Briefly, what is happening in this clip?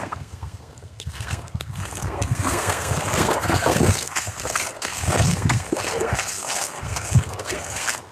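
Lake water lapping and splashing in the shallows at the shoreline, with gusty wind rumbling on the microphone.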